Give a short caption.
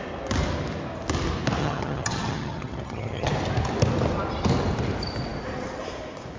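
Basketball play on a wooden gym floor: the ball bouncing and thudding, sneakers squeaking in short high squeals, and players' voices calling out across a large echoing hall.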